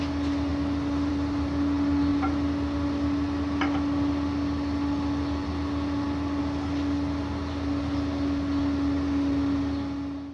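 A steady electrical or motor hum with one constant tone over a lower drone, a few faint light clicks scattered through it, cutting off abruptly near the end.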